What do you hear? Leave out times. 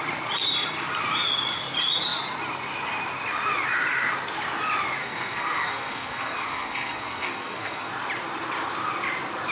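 A flock of birds calling, many short honking calls overlapping.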